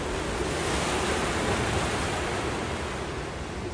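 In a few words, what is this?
rushing noise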